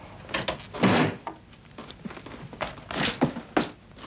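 A heavy book being handled: a loud thunk about a second in, then rustling and a few sharper knocks as it is moved and opened.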